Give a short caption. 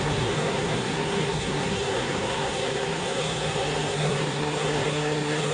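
Candy front-loading washing machine spinning steadily: a constant motor whine and hum over an even rushing hiss.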